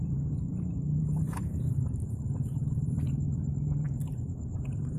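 A low steady engine hum, with a few faint clicks.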